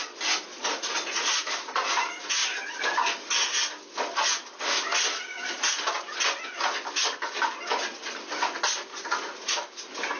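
Dense, irregular clinking and clattering: many sharp small knocks in quick succession, like hard objects striking one another.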